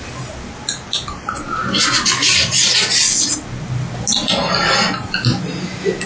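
Soft rustling and rubbing of paper with scattered light clicks, in two short spells.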